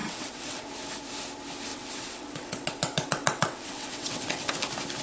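A towel being rubbed over a wet cat to dry it, with a quick run of about nine light clicks about two and a half seconds in, over a faint steady hum.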